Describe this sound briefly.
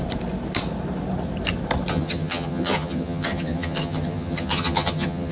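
Scattered, irregular clicks of a computer keyboard being pressed a key at a time, over a faint steady hum of the room.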